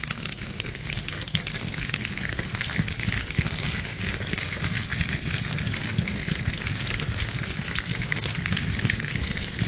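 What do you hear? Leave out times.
A choir making the sound of rain with their fingers and palms: many small clicks and pats from many hands together. It starts as a light sprinkle and builds steadily into a loud, dense downpour.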